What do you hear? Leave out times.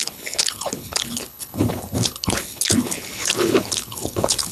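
Close-miked chewing of sag bhat, leafy greens and rice eaten by hand, with many sharp wet mouth clicks, lip smacks and crunches in quick irregular succession.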